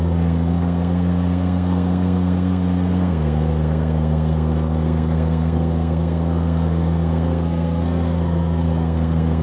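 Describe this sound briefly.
JCB Fastrac 3230 Xtra tractor's diesel engine running steadily while driving, heard close to its exhaust stack.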